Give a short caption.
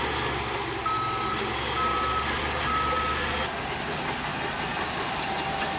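Heavy diesel earthmoving machinery running steadily.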